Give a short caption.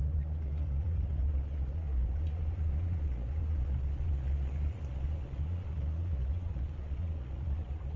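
Jeep engine running and road noise as it drives, a steady low rumble heard from on board.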